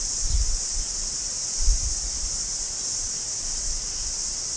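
Steady high-pitched hiss of recording noise from a computer microphone, with two faint low thumps about half a second and two seconds in.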